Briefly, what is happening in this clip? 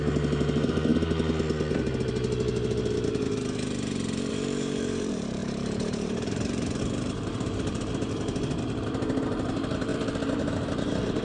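KTM SX 125's two-stroke single-cylinder engine running as the bike is ridden, its revs rising and dropping several times with quick swoops in pitch.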